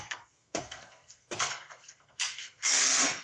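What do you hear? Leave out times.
Hand work with tools and electrical hardware.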